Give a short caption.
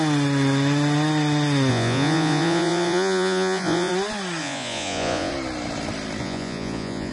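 Stihl MS 361 two-stroke chainsaw cutting wood at high revs, its pitch wavering and dipping as the chain loads up in the cut.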